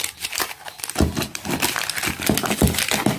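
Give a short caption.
Paper and plastic packaging crinkling and rustling in irregular crackles, with a few louder ones, as hands rummage in a cardboard shipping box and pull out a paper invoice.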